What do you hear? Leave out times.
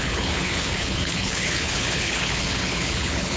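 HO-scale Auto World 4 Gear slot cars running laps on a plastic track, their small electric motors and gears making a steady whir over a low hum. The whir swells each time a car passes close by, several times over.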